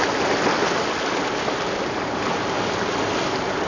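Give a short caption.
Boat engines running under way, over the rush of hull wash and waves.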